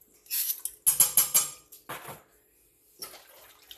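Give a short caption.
Metal tongs clinking and scraping against a small stainless steel bowl and the rim of a stainless steel stock pot as minced garlic is knocked into the pot.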